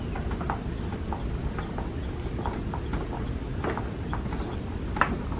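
A screw being turned in by hand with a screwdriver: a run of faint, irregular clicks and ticks, a few a second.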